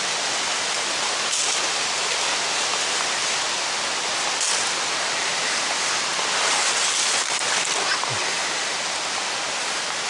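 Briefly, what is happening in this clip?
Close handling sounds of a mushroom being trimmed with a knife among dry fallen leaves.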